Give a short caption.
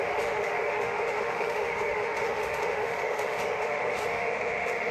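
Lionel O gauge electric train running on three-rail tubular track.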